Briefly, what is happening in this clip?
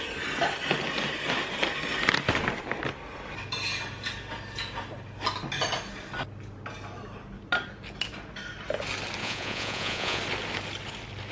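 Tableware clinking and knocking: a glass mug, spoon and dishes set down and handled on a table.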